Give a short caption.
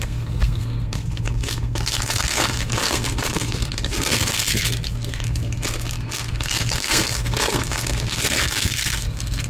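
Foil trading-card pack wrappers crinkling and tearing as packs are ripped open and the cards inside are handled.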